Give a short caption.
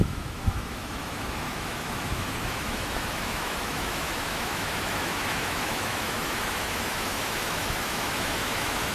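Torrential thunderstorm downpour, a steady loud hiss of heavy rain, with a few short low thumps scattered through it.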